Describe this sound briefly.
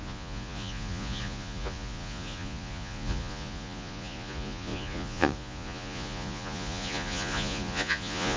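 Goats moving about right beside the camera: scattered hoof taps on wooden boards and rustling.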